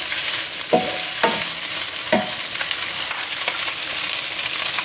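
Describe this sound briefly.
Shredded chicken, onions and garlic frying in canola oil in a nonstick pan, with a steady faint sizzle. Scattered taps and clinks of utensils are heard, a few of them briefly ringing.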